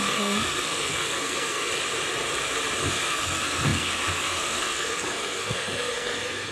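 Food frying in a hot pan, a steady sizzling hiss, with a few soft low knocks about three to four seconds in.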